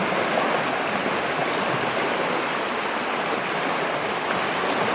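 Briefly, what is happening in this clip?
Shallow, fast river rushing steadily over stones.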